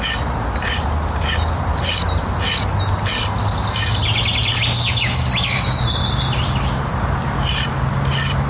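Hatchet blade scraping and shaving bark off a green stick in short repeated strokes, about two a second, with a quicker run of scraping midway. A low hum slowly rising in pitch runs underneath.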